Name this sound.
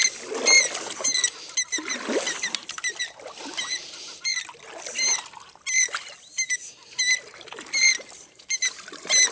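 rowboat oarlock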